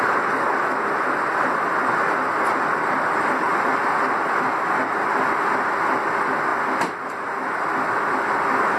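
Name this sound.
sawmill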